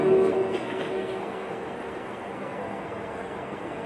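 A held chanted note of Quran recitation fading out in the first second with a reverberant tail, leaving a steady hum of air conditioners and ceiling fans.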